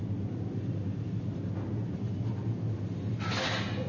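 A pen writing on paper, faint scratching strokes over a low steady hum. A short hiss about three and a half seconds in.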